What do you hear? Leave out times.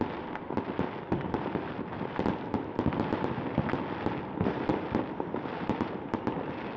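Many fireworks going off at once: a dense, constant crackle of bangs and pops.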